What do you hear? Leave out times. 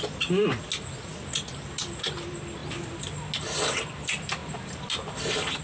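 Eating sounds of people chewing and sucking the sweet-sour pulp off santol fruit.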